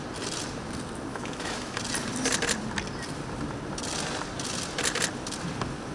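Press photographers' camera shutters firing in short rapid bursts, several times, over a quiet room hum.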